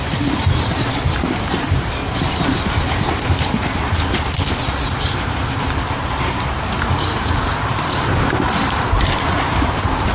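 Hoofbeats of a horse cantering on a sand arena, an uneven run of dull thuds with a few louder ones.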